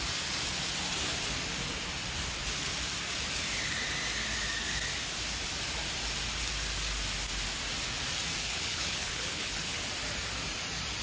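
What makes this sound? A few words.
rain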